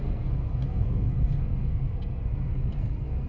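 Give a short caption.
Steady road and engine rumble inside the cabin of a moving car.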